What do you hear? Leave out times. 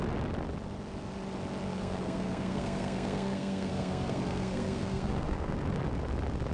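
Motor of the flying camera platform running steadily at a near-constant pitch, mixed with wind rushing over the microphone.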